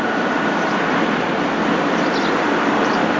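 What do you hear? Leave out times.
Airbus A320neo's Pratt & Whitney PW1100G geared turbofan engines at takeoff power: a loud, steady jet rush with a faint high whine running through it.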